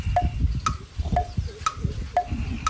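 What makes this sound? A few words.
clock ticking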